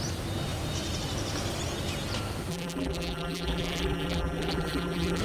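Steady outdoor background noise with a few faint high chirps and a single sharp click. A low steady hum comes in about four and a half seconds in.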